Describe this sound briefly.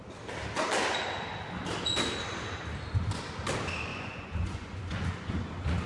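A squash rally.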